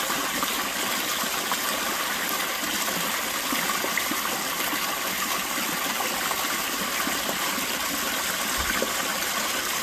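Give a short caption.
Water from a stone artesian fountain pouring over a ledge and splashing onto rocks.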